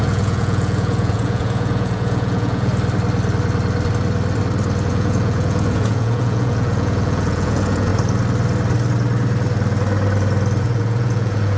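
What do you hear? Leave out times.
Wisconsin THD two-cylinder air-cooled engine running steadily at idle. Its note shifts a few times as the speed changes. It is fitted with a nylon cam gear that takes out much of the usual gear clatter.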